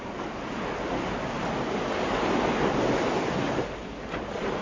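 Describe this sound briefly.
Small sea waves lapping and sloshing around a camera held at the water's surface, in uneven surges.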